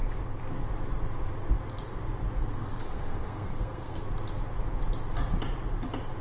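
Computer mouse clicking, with several irregularly spaced single and paired clicks, over a steady low hum.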